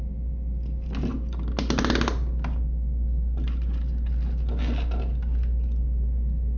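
Small hard parts and tools handled on a workbench. A quick burst of rapid clattering clicks comes about one and a half seconds in, and softer clicking and rustling follows around four and a half seconds in, over a steady low hum.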